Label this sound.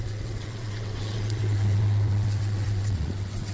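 hum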